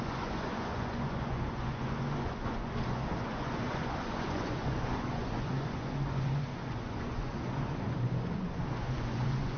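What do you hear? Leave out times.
Twin outboard engines on a Velocity powerboat running hard through rough inlet chop. Their low drone rises and falls in pitch as the boat rides the waves, over the rush of spray, surf and wind.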